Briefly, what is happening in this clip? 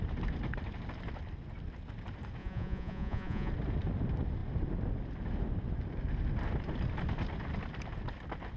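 Wind rushing over an action camera's microphone on a fast mountain-bike descent, mixed with the rumble and rattle of tyres and bike over a loose gravel trail.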